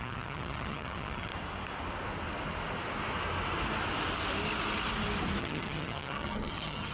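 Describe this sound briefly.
Urban road traffic: vehicle engines running steadily.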